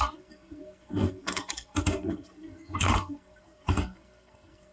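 A handful of short, irregular clicks and taps at a computer, about six in the first four seconds, as the pages of a PDF drawing set are flipped.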